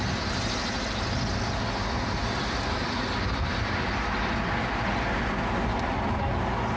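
Steady outdoor background noise: a low rumble with a hiss above it, with no distinct events.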